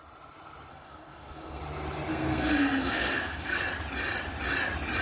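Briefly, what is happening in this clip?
Two coupled TGV Atlantique high-speed trainsets approaching and passing at speed.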